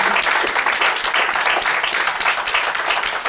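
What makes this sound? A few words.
applause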